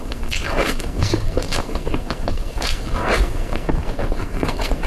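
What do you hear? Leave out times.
Close-miked chewing and wet mouth sounds of a person eating cream cake with berry filling: a dense, irregular run of smacks and clicks.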